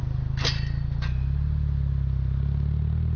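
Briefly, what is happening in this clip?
1992 Honda Civic EG5's D16Z6 1.6-litre SOHC VTEC four-cylinder heard at the tailpipe through the stock exhaust and a Magnaflow muffler while driving.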